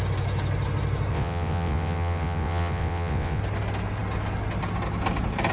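Old Ford F600 truck's engine running steadily at low speed, heard from inside the cab, with tyres rolling on gravel. A few light knocks or rattles near the end.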